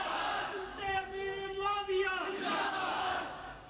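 Call-and-response chanting: a crowd shouts in unison, then a man calls out a long, drawn-out held note that falls away at its end, and the crowd shouts back again.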